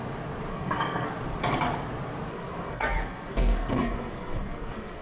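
Spatula scraping and knocking against a stainless-steel Thermomix mixing bowl, then the bowl being handled: a few scattered metallic clanks and scrapes, with a heavier thud about three and a half seconds in.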